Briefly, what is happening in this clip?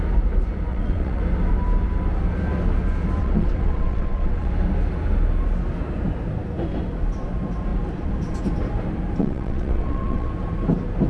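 Moka Railway diesel railcar running, heard from inside at the front of the car: a steady low engine drone with the wheels running on the rails and a few faint clicks.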